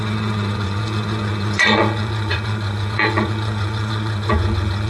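Demolition derby truck's engine idling, heard from inside the stripped cab, with two sharp knocks about one and a half and three seconds in. The rumble gets a little louder and deeper about four seconds in.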